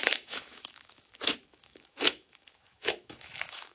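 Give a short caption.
Hands kneading, squeezing and stretching a large mass of glossy slime.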